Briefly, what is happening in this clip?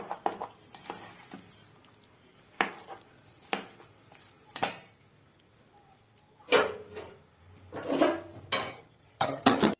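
A cooking utensil knocking and scraping against a metal cooking pot while chopped okra is stirred, in a series of irregular clanks.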